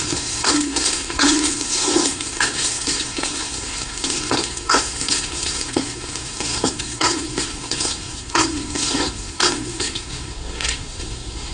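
Wooden spatula stirring small fish frying in oil in a steel wok: irregular scrapes and knocks against the metal, each leaving a short low ring, over a steady sizzle. The stirring stops about ten seconds in, and a fainter sizzle remains.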